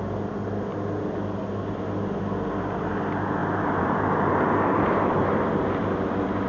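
A passing motor vehicle: its noise swells gradually to a peak about four to five seconds in, then eases off, over a steady low engine hum.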